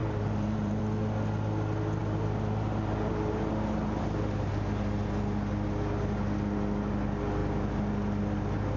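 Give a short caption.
Lawn mower engine running steadily while mowing: a constant low hum with a slow, regular pulsing in its higher tones.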